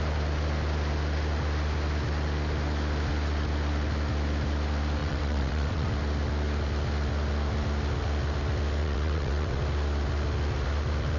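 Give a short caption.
Cessna 172's piston engine and propeller running steadily in flight, a constant drone under a rush of air noise.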